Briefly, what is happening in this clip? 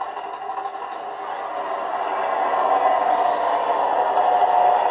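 Simulated truck engine from the RC model's sound module, played through its small built-in speaker.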